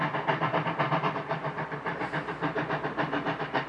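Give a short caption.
Passenger coaches of a passing train rolling close by, wheels clattering over the rail joints.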